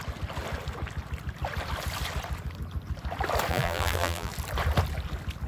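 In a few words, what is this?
water splashing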